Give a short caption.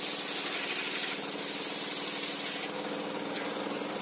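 Large circular saw blade on a homemade saw bench ripping timber into planks, over the steady hum of the saw's drive.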